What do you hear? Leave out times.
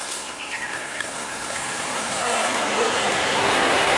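A car driving past on the road.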